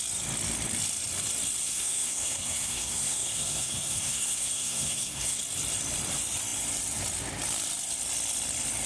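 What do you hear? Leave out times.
Plug-in electric motor of a homemade K'nex lawn mower running steadily with a high whine, its spinning blade cutting through grass.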